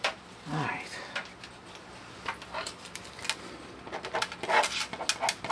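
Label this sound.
handling noise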